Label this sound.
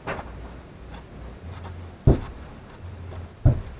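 digging tool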